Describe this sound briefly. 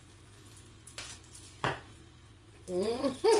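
Tarot cards and small objects handled on a tabletop as a card is drawn.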